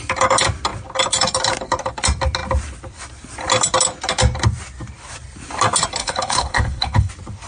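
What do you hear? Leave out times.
A ratchet spanner clicks as it winds a nut down a threaded bar, drawing a cutlass bearing into the stern tube.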